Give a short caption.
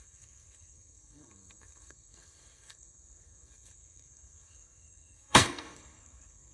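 Sledgehammer blows on an old metal grill.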